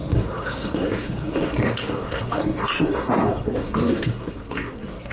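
Close-up eating sounds: wet chewing, lip smacks and mouth clicks of people eating by hand, with two louder crunchy, squishy bursts a little past the middle.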